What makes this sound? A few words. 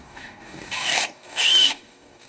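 drill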